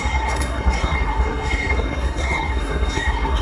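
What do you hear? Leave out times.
Amtrak diesel-hauled passenger train passing.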